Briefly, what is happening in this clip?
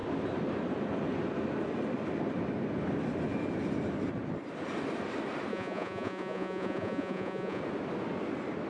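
Norfolk Southern mixed freight train's cars rolling fast past a grade crossing.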